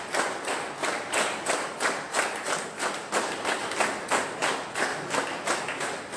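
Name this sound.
crowd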